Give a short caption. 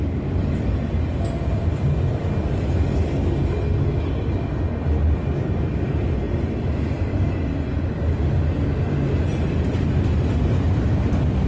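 Freight train of autorack cars rolling past at close range: a steady, loud rumble of steel wheels on the rails, with occasional clacks.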